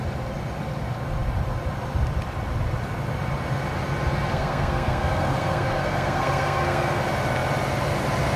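Heavy-haul semi tractor's diesel engine pulling an oversize load at slow speed, a steady engine hum that grows gradually louder as the rig approaches, while the escort pickup rolls past close by.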